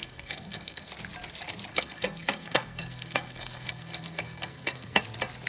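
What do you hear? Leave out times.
Wire whisk beating a thin gram-flour and spice batter in a glass bowl: a fast, uneven run of light clinks and wet scrapes against the glass.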